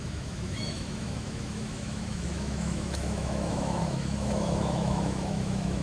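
A low, steady motor rumble that grows a little louder about halfway through, with a few faint short high chirps about a second in.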